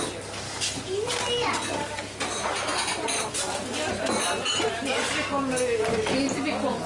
Kornik, imbis/café in front of the castle - busy café
café full with visitors. people making orders, going in and out of the place, clank of cutlery, puff of kitchen machinery.